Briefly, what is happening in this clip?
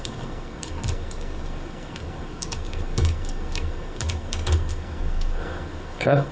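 Typing on a computer keyboard.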